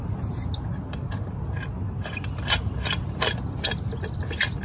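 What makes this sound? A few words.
ratchet wrench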